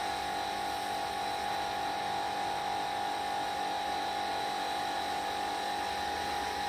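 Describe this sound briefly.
Portable high-pressure washer running steadily, its pump motor giving a steady whine under the hiss of water jetting from the spray gun into a ceiling cassette air conditioner during evaporator cleaning.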